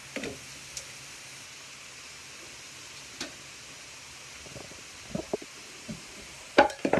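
A propped-up phone slipping and falling, picking up its own handling noise: a few light knocks and rubs, then loud thumps and scraping against the phone near the end, over a steady hiss.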